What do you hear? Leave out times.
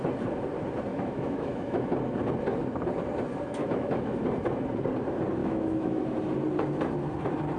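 JR East 209 series electric train's MT68 traction motors whining under braking, the whine falling slowly in pitch as the train slows into the station, over a steady running rumble with occasional sharp clicks from the wheels on the rails.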